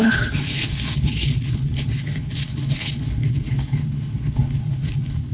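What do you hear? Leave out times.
A thin plastic jewellery bag crinkling and tearing as fingers pick at it to free a ring.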